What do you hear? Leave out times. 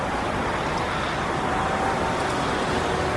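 Steady city road-traffic ambience: an even hum of cars on a street, with no single vehicle standing out.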